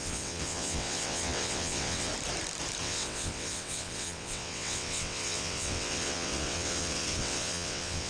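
Surf breaking and washing over breakwater rocks, with wind buffeting the microphone in low thumps. A light, rapid clicking runs through much of it.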